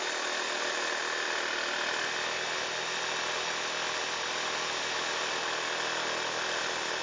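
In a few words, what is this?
reciprocating saw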